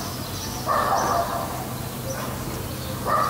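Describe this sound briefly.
Outdoor ambience of small birds chirping over and over.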